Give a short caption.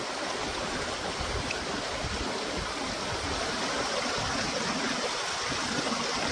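Shallow rocky stream rushing over stones in small cascades.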